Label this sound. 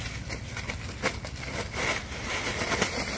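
monkeys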